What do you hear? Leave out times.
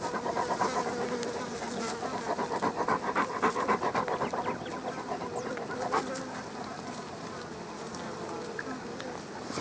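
Insects buzzing in faint steady hums that fade in and out, with scattered faint clicks.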